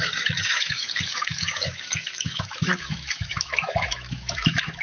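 Cold water poured from a large plastic bottle into an enamel pot full of meat, splashing steadily onto the meat and water with irregular glugs and splashes.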